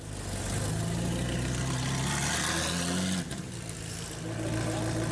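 Car engine running, its pitch climbing a little as it revs, then easing off abruptly about three and a half seconds in before settling back into a steady idle.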